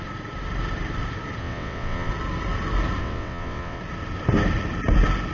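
Bajaj Avenger 220 motorcycle running along a road, with wind rushing over the microphone. About four seconds in come two sharp knocks, the second louder.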